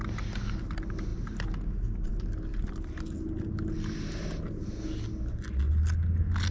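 Soft scraping, rustling and crunching of a 3S LiPo battery pack and its wires being forced and tucked into a tight RC buggy chassis by hand.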